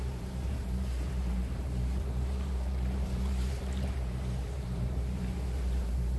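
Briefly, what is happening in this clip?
Motorboat engine running steadily under way, a low hum over the rush of water and wind on the microphone.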